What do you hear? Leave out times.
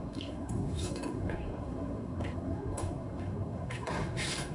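Stainless steel chopsticks and spoon clicking and tapping against a stainless steel compartment meal tray.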